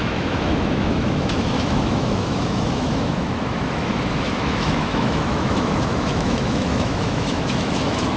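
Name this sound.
ocean waves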